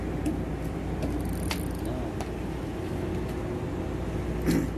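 Steady low machinery drone of a ship's engine running at an even speed, with a few short clicks over it.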